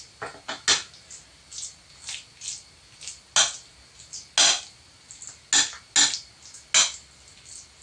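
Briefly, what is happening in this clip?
Metal spoon tapping and scraping against a glass salad dish while smoothing chopped egg and mayonnaise: about seven sharp clicks at irregular intervals.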